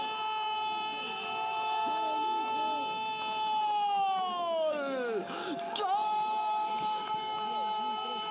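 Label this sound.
commentator voice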